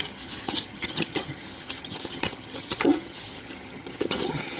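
Paper record sleeve being handled and turned over: soft rustling and light tapping, with a sharper knock about three seconds in.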